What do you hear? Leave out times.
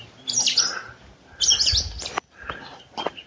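Birds chirping.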